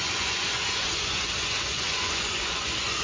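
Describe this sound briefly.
Garden hose spray nozzle spraying water onto an air-conditioner condenser coil, a steady hiss of spray and splashing water as the coil cleaner is rinsed off.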